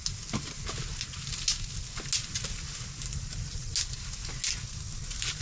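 Small open wood fire crackling, with a few sharp pops over a steady low rumble.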